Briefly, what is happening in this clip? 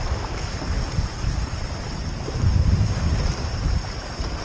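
Wind buffeting the microphone in uneven gusts, over the steady rush of a small sailing catamaran's hulls cutting through choppy water.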